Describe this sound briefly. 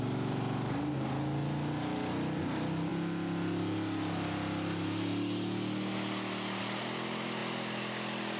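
Diesel engine of an Iveco pulling truck at full throttle hauling the sled. Its pitch steps up a few times early on.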